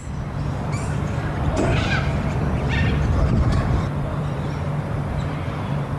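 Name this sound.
bird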